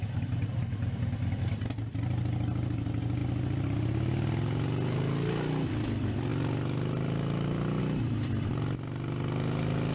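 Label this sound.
motorcycle engine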